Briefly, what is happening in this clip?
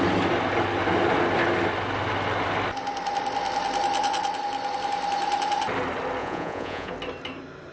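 Wood lathe running.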